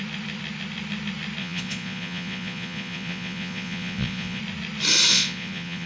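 A steady low machine hum, with a faint knock about four seconds in and a short loud hiss about five seconds in.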